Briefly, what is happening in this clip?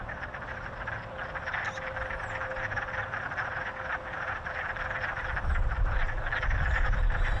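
A dense, steady chorus of frogs calling, with brief high chirps now and then.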